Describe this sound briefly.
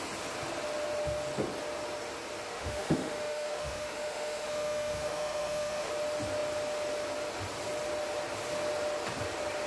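Canister vacuum cleaner running steadily with a constant motor whine while vacuuming an upholstered sofa.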